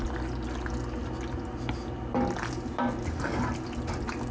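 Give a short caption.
Wooden spoon stirring thick, creamy pasta and chicken in a pan: soft wet squelching with scattered light knocks of the spoon against the pan.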